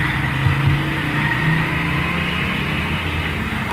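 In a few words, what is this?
pen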